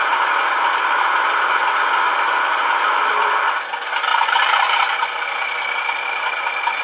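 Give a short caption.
Class 37 diesel sound from a Soundtraxx Econami DCC sound decoder, played through the small speaker of a Bachmann OO gauge model locomotive.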